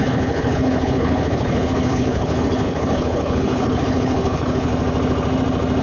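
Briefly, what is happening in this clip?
An engine idling steadily.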